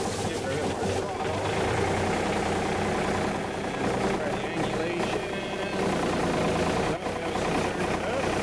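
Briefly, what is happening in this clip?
John Deere 2720 compact tractor's three-cylinder diesel engine running steadily under load as it drives its front-mounted rotary broom.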